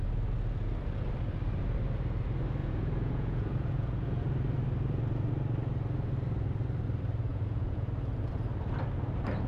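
Street traffic at close range: motorcycle and bus engines running steadily in slow-moving traffic, a continuous low drone with road noise.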